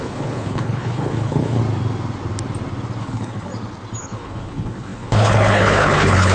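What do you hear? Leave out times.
Steady low motor-vehicle engine hum with outdoor noise.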